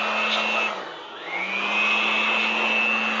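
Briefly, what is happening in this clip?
Small handheld electric blower switched on and off in several bursts, its motor whine rising in pitch as it spins up each time and holding steady.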